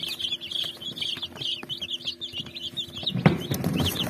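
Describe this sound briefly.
A brood of baby chicks (Brahma, Lohmann Brown and broiler) peeping continuously in a dense, high-pitched chorus.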